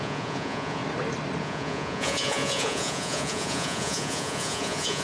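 A wire whisk scraping and clinking rapidly against a stainless steel pot as milky béchamel sauce is whisked. It starts abruptly about one and a half seconds in, after a steady low background.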